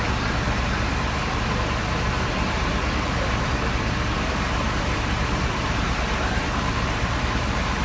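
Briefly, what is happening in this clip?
Heavy truck's diesel engine running at a steady, unchanging speed with a deep drone, the kind of constant-speed running that drives a crane hoist as it lifts an overturned car.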